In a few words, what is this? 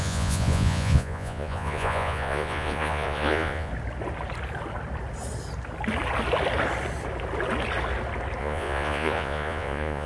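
waves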